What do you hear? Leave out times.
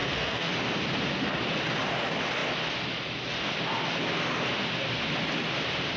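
Strong wind and rough sea around a sailing yacht: a dense, steady rush of wind and breaking water that shifts abruptly a few times.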